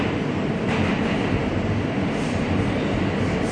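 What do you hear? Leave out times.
Steady rumble and wheel-on-rail noise of a New York City Subway R160A car running at speed, heard from inside the car.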